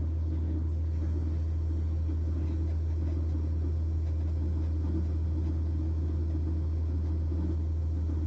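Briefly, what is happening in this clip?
Diesel city bus (a NovaBus RTS with a Cummins ISC inline-six diesel), heard from on board, running with a steady, even engine drone.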